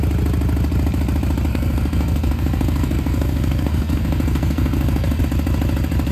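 Harley-Davidson Iron 883's air-cooled V-twin idling steadily with a fast, even pulse. The engine is warming up after being push-started on a battery run down from months of standing.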